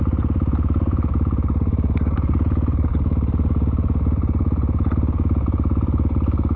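Dirt bike engine running at a steady, even speed, its firing pulses rapid and unchanging. A few sharp clicks or knocks sound near the end.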